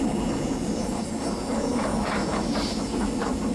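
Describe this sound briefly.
Restaurant kitchen during service.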